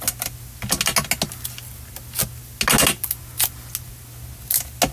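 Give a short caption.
Irregular clicks, taps and light rustles of paper-crafting by hand: card stock being pressed and shifted on a cutting mat and foam tape pieces being laid down.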